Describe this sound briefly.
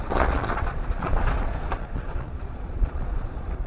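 A car rolling slowly.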